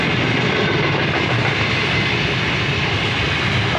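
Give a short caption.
Container freight train's wagons rolling past: the steady noise of wheels running on the rails, swelling and easing slightly as the wagons go by.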